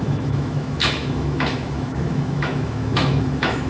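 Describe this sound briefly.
A hand-pumped trigger spray bottle spritzing onto a glass door: about a dozen short, faint squirts at uneven spacing.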